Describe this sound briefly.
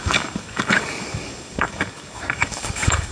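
Footsteps of a hiker walking over gritty sandstone.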